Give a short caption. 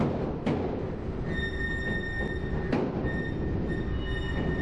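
A train moving through the station, its wheels giving a steady rumble with irregular sharp clicks over the track.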